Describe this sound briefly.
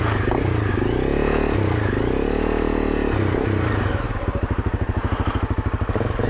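Honda CRF250 Rally's single-cylinder engine running as the bike is ridden through deep floodwater, its revs rising and falling repeatedly with the throttle.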